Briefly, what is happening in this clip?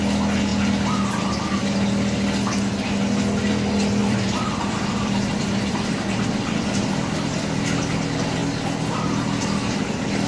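A small motor humming steadily over an even hiss.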